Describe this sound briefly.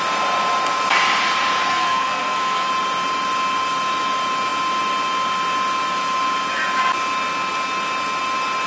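Steady machine running in a shop.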